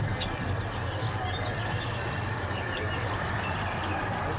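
Steady open-air ambient noise with a low hum underneath. About two seconds in there is a quick run of four or five short, high, falling bird chirps.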